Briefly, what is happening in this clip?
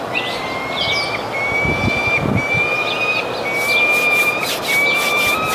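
Birds chirping and calling over a steady outdoor background hiss.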